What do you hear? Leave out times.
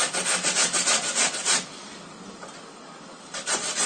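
A carrot being grated on a stainless steel box grater: quick rasping strokes in three runs, with short pauses between them.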